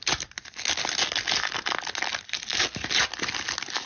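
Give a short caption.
Foil wrapper of a 2003 Upper Deck Play Ball baseball card pack being torn open and crinkled by hand.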